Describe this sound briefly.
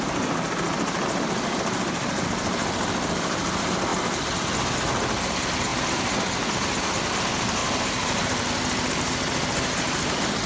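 Kamov coaxial-rotor helicopter hovering close overhead with a container slung beneath it on a long line: steady rotor and turbine noise.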